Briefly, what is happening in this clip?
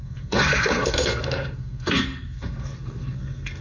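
Umarex Elite Force Glock 18c CO2 blowback BB pistol firing.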